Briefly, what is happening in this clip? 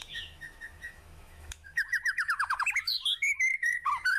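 White-rumped shama singing loud, varied phrases of sweeping whistles and rapid trills.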